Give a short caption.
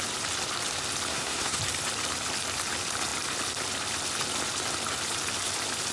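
Chicken and bottle gourd curry sizzling in a nonstick pan on the stove: a steady hiss with scattered small pops.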